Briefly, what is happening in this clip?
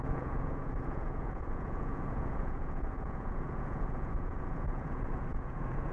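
Robinson R44 helicopter heard from inside the cabin: its six-cylinder Lycoming piston engine and rotor running as a steady, loud drone with a low hum.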